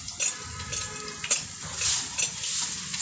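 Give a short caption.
Achappam batter deep-frying in hot oil in a bell-metal uruli: a steady sizzle with a few sharp clinks of the metal mould.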